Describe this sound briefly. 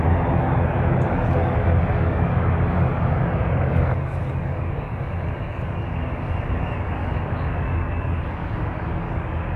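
Airliner engines running steadily at low power: a low hum under a whine.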